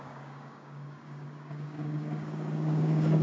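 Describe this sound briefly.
A motor vehicle passing close by on the road.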